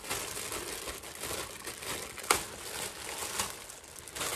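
Packaging crinkling and rustling as a skirt is handled and pulled out, with one sharp click about two seconds in.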